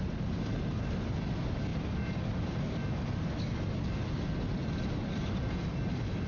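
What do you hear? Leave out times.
Freight train of open-top hopper cars rolling past at close range: a steady, unbroken rumble of steel wheels on rail, with a faint thin high ringing and a few light clicks.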